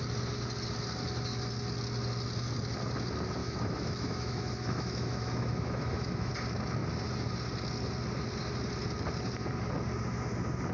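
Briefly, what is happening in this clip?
Diesel engines of heavy coal-loading machinery, a wheel loader and a grab crane, running steadily in a ship's cargo hold: an unbroken low hum that holds the same level throughout.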